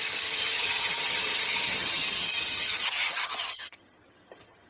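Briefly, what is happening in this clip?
A Milwaukee M12 Fuel cordless power tool blips briefly.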